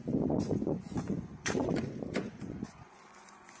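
Footsteps on a concrete workshop floor mixed with rustling and handling noise from a hand-held phone, with a few sharp knocks among them in the first two and a half seconds.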